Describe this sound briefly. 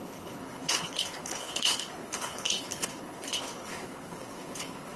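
A puppy playing with small plastic toys on a tile floor: scattered clicks and clatters.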